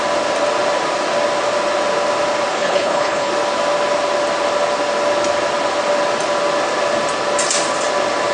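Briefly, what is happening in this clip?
TIG welding stainless steel spoons: a steady hiss with a faint hum, broken by a few short crackles.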